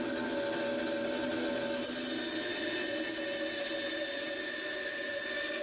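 Bandsaw running and cutting wood, nibbling out the waste between dovetail tails: a steady machine hum with the rasp of the blade in the board, dipping briefly near the end.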